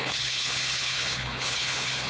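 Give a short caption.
Mini hydraulic excavator's diesel engine running steadily while its boom-mounted hydraulic saw head cuts through pine stems in stretches of harsh sawing noise. A few sharp cracks break through the running sound.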